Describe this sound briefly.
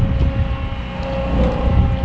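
A boat's inboard engine running steadily as the sailboat motors out of the harbour.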